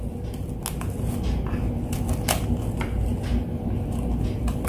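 Plastic cling film crinkling and crackling in irregular small clicks as it is stretched and pressed down over the rim of a plastic bowl.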